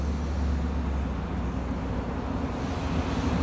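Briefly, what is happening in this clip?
Chevrolet 502 big-block V8 in a 1970 Chevrolet C10 pickup driving off, its engine note rising and dropping in pitch several times. It fades somewhat.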